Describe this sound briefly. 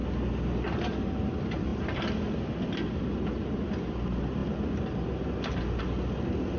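JCB backhoe loader's diesel engine running steadily under load as the rear backhoe arm digs, with short knocks now and then from the bucket and arm working the dirt.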